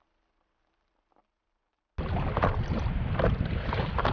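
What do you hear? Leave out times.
A faint steady hum fades away.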